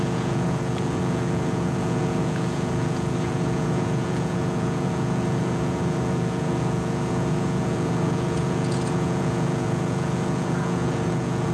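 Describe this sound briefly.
Steady electrical hum with several pitched layers, in a pause with no speech; a few faint clicks sound scattered through it.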